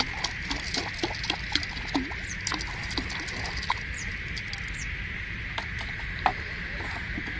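A hooked fish splashing and thrashing at the water surface near the rod tip, making rapid light splashes and patters. They are busiest in the first half and thin out later, with one sharper splash about six seconds in. A steady high hum runs underneath.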